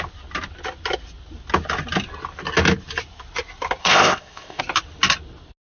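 Plastic food-storage containers and lids clicking and clattering as they are handled on a counter: a run of irregular clicks and knocks, the loudest a longer rattle about four seconds in. The sound cuts off abruptly just before the end.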